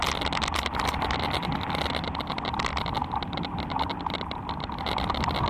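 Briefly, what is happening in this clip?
Electric mountain bike riding along a gravel track: a steady whine from the pedal-assist motor, with tyre noise and rattling from the bike over the rough surface.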